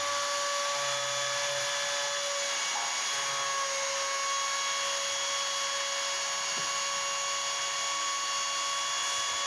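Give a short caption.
CNC router spindle motor running with a steady high whine.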